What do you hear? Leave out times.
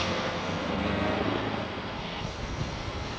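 Heavy diesel tipper truck driving slowly through a roundabout close by.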